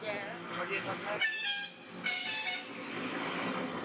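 Two short, high-pitched vehicle horn blasts in quick succession, starting about one and a half seconds in, over the running noise of a motorbike in traffic.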